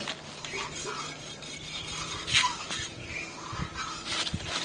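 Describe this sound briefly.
Knife slicing and scraping through a skin-on goat carcass as it is butchered: a few short, scattered cutting strokes.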